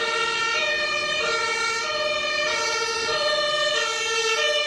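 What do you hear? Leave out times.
German two-tone sirens (Martinshorn) on responding fire service vehicles, alternating between a high and a low note. The first part has heavy engine and road noise under the siren.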